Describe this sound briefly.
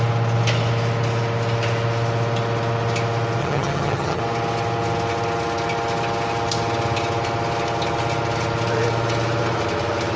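Hydraulic power pack of an Enerpat AMB T250 250-tonne, three-ram mattress-spring baler running: a steady mechanical hum and whine of several held tones.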